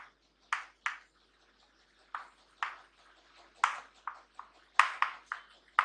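Chalk writing on a chalkboard: about a dozen short, sharp strokes and taps at irregular intervals as letters are written.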